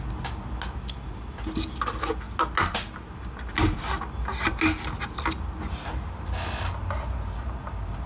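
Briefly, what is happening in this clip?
Close handling noise: crinkling and tearing, as of packaging.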